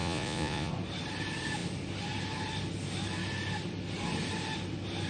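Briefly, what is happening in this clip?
UV flatbed printer printing: the print-head carriage shuttles back and forth along its rail.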